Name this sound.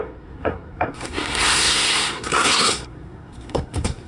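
knife, paper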